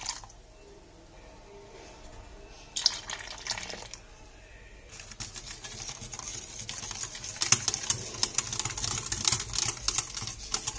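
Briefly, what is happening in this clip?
Milk poured into a metal saucepan of batter in two short splashes.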